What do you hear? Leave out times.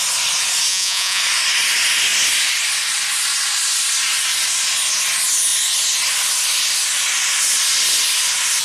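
Steam blasting from the cylinder drain cocks of a BR Standard Class 4MT 2-6-4 tank locomotive.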